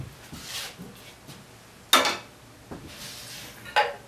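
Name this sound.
glue pot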